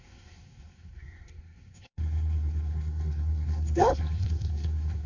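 Low, quiet background for about two seconds, then after an abrupt cut a loud, steady low rumble of wind on the microphone, with a child's short rising call about three and a half seconds in.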